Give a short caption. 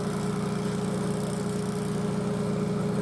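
Grillo G131 walk-behind tractor's 18 hp Vanguard V-twin engine running at steady speed, driving a Caravaggi BIO 150 chipper shredder.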